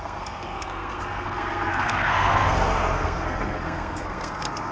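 A car passing by, growing louder to a peak about halfway through and then fading, over a low rumble.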